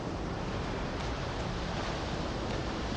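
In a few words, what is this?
wind and surf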